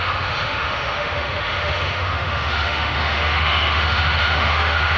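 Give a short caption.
Aircraft engines running steadily: a whine of several constant tones over a rushing noise.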